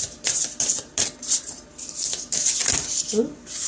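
Oracle cards being shuffled by hand: a string of short, papery swishes with pauses between them, and a soft knock about three seconds in.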